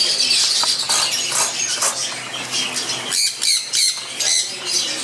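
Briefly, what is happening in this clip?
A flock of caged budgerigars chattering without pause.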